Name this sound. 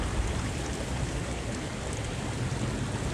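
wind noise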